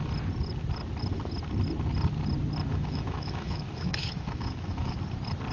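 Night insects chirping in a steady rhythm, about three high chirps a second, over a low rumble. A single sharp tick comes about four seconds in.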